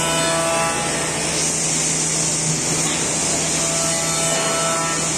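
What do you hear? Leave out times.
Bacci Master five-axis CNC machining centre routing a wooden chair seat: the spindle and cutter running steadily through the wood, a continuous high hiss over a constant low hum.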